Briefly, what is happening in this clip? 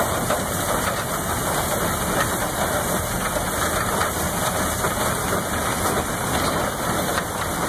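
Big Case steam traction engine running as it drives slowly by.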